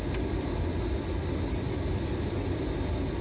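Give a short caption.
Airliner cabin noise on the descent: a steady low rumble of jet engines and rushing air heard from inside the cabin.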